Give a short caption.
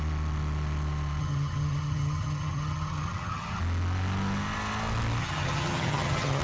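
Motorcycle engine heard from an onboard camera at track speed.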